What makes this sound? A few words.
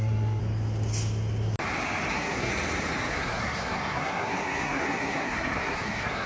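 bus engine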